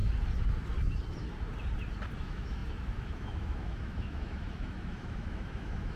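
Low, gusty rumble of wind buffeting the camera's microphone, strongest in the first second, with a few faint high bird chirps about two seconds in.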